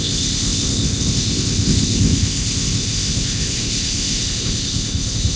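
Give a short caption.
Steady low mechanical drone with an even high hiss over it, unchanging throughout.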